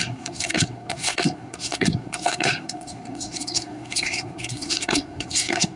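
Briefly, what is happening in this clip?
A stack of glossy foil-finish 2012-13 Panini Certified hockey cards being flipped through by hand, the cards sliding and flicking against each other in quick, irregular clicks over a faint steady hum.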